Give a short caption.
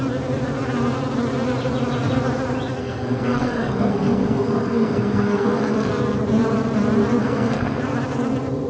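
Many bees buzzing together in a steady, droning hum.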